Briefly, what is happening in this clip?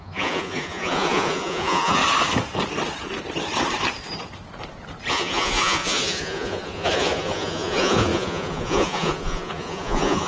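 Bezgar HM124 brushless RC car, running on a 3S LiPo, driven in bursts: its electric motor whines up and down as the throttle is worked, with tyre and gravel noise as it scrabbles over the dirt.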